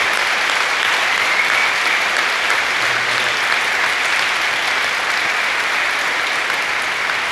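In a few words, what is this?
applause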